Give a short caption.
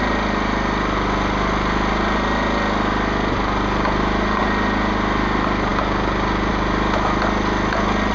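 Engine-driven chainsaw mill running steadily.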